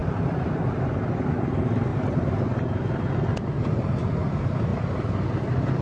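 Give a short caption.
Steady street traffic noise from passing vehicles, with wind rumbling on the microphone.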